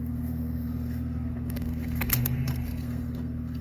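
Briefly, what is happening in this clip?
A steady low mechanical hum, with a few light clicks as wires and dash trim are handled.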